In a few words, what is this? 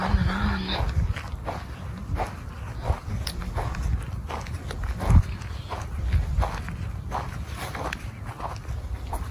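footsteps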